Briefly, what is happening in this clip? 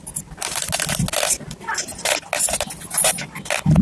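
Close handling noise as a 9 V battery, its wires and a hot glue gun are worked by hand: irregular scrapes, rustles and small clicks.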